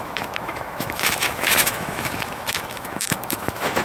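Footsteps on grass: irregular soft scuffs and clicks, a few a second.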